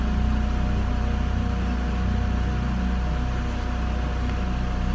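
Steady low hum with a light hiss and a faint, thin steady whine, without any knocks or voices.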